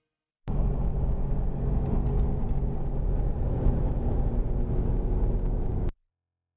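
Steady engine and road rumble of a car cruising at highway speed, heard from inside the car. It starts suddenly about a second in and cuts off suddenly near the end.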